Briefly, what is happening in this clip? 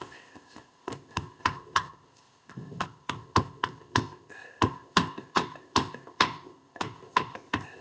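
A replacement rear main seal is being tapped into a Chevy 2.2 Ecotec engine block with a small hammer, driven in until it bottoms out.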